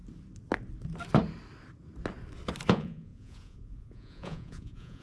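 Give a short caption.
Frozen raw chicken drumsticks tossed out by hand and landing on a concrete patio and lawn.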